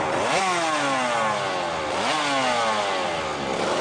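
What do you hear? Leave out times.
Aprilia RS250 race bike's two-stroke, two-cylinder engine revved while standing.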